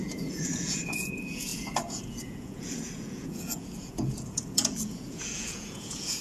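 A few sharp clicks and knocks from a hand working the rotary switch of an old, rusty metal electrical control panel, over a steady low background rumble.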